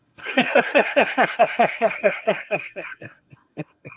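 A man laughing heartily: a quick run of short "ha" bursts, each dropping in pitch, that starts about half a second in and trails off near the end.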